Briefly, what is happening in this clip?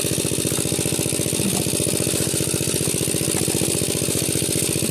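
A small engine running steadily at one speed, a fast, even beat that doesn't change.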